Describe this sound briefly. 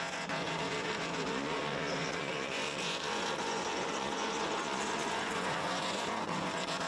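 Holden Commodore engine held at high revs through a burnout, rear tyres spinning in thick smoke.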